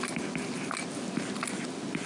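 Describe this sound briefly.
A cat grooming itself, licking its fur.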